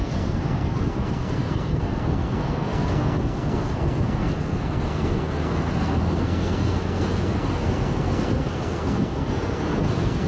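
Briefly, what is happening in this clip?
Motorcycle engine running on the move.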